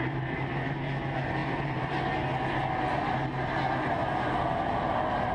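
Powerboat engines droning steadily, a low hum with an even pitch held throughout.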